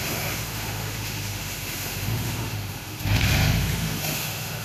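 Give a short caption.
Ford F-150 pickup's engine revving hard in repeated bursts, each rising and falling in pitch, as its tyres spin and throw mud through a deep muddy rut.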